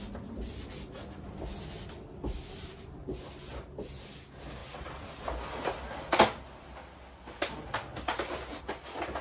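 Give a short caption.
Peel-and-stick wallpaper being handled and rubbed down onto a wall.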